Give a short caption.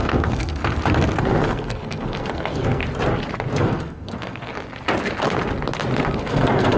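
A chicken tractor (mobile chicken coop) pushed by hand over ice and rough ground: irregular crunching and cracking with knocks.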